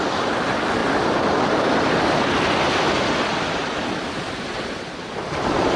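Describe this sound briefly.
Ocean surf.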